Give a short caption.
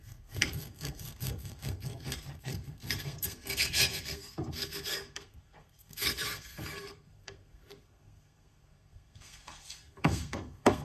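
Table knife sawing back and forth through a cooked meat roll.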